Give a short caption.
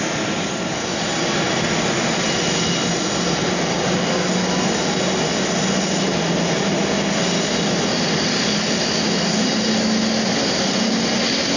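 Boeing 747-400D jet engines running at idle, a steady roar with a high whine, while the airliner is pushed back by a tug.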